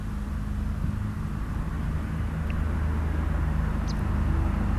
Rte d'Aix, Chindrieux, France - Robi
Près du terrain de football de Chindrieux, Robi le robot tondeur parcours la pelouse en obliques perpétuelles. Circulation sur la RD 991.